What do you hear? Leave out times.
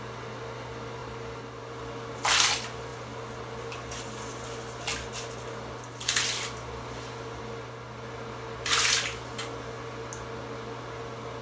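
Bathwater sloshing and splashing as guinea pigs paddle in a shallow tub.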